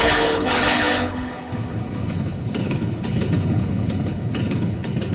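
A horn-like chord sounds for about a second and a half, then gives way to a steady rumbling noise with scattered faint clicks.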